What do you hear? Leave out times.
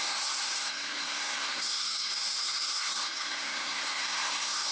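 Angle grinder with a 40-grit flap disc grinding the cut steel hub of a riding-mower wheel smooth: a continuous motor whine over harsh grinding noise, its pitch wavering slightly as the disc works the metal.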